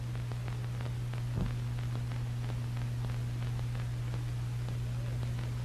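Steady low hum with a faint hiss and many small scattered clicks and crackles: the background noise of an old film soundtrack, with a slight bump about one and a half seconds in.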